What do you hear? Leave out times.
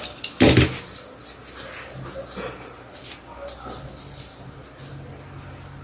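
A pocket lighter struck.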